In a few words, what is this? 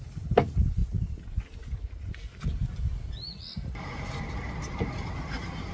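bird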